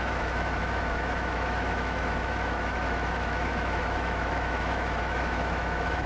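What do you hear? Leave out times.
Vertical turret lathe running steadily during a turning cut: a constant machine hum with several steady whining tones over a noisy hiss.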